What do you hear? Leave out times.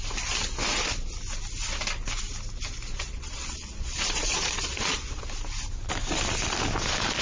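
Brown paper wrapping of a railway bedding packet being crinkled and torn open by hand.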